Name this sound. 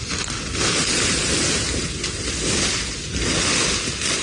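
rustling leaves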